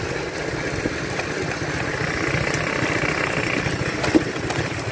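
Motorcycle engine running steadily under way, a low rumble with road and wind noise, with one short knock about four seconds in.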